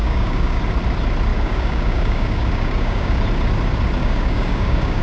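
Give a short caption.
Heavy dump trucks' diesel engines running under a constant roar of gusty wind on the microphone.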